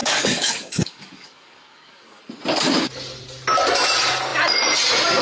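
Dishes and kitchenware clattering: a few sharp separate knocks at first, then a longer, dense run of clattering through the last two seconds.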